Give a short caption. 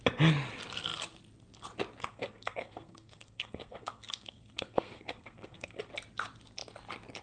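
Close-up biting and chewing of crispy breaded fried chicken: a steady run of small crunches and wet mouth clicks.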